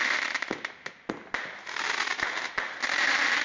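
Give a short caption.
Diamond Feuerwerk 'Tropical Fire' firework battery firing shot after shot, with sharp pops and reports.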